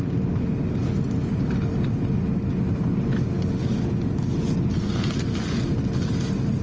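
Cabin noise inside an Airbus A350-900 taxiing on the ground: a steady low rumble from the Rolls-Royce Trent XWB engines at taxi idle and the rolling airliner, with a faint steady hum and light ticks or rattles now and then.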